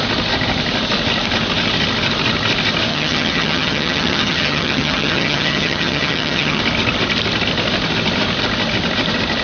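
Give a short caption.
Steady drone of a running engine over a dense, even hiss, holding level with no sharp pops.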